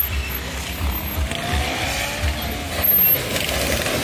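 Motorcycle engines revving and passing during wheelie stunts. One engine's pitch rises about halfway through, then the pitch falls as a bike goes by.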